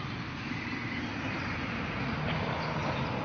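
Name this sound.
boat whistle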